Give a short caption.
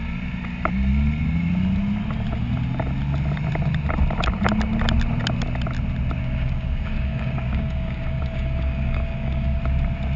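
Touring motorcycle engine pulling away and shifting up.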